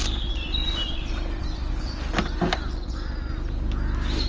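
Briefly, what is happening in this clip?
Woodland birds chirping and calling on and off, over a steady low hum. Now and then a sharp click or knock as fishing rods and tackle are handled.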